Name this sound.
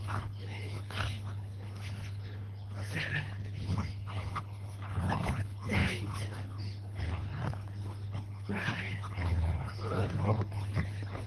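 dog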